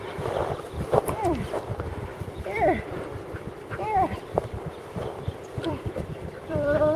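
Short, high-pitched vocal calls about a second in, near three seconds and near four seconds, then a longer string of calls near the end.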